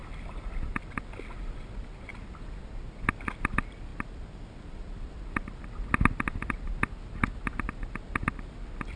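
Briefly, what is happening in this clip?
Shallow sea water sloshing and lapping around a wading angler as a bonefish is held and released by hand.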